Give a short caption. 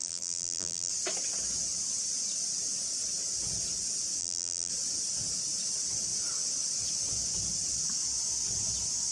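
Cicadas droning in a loud, steady chorus, a high buzzing hiss that never lets up.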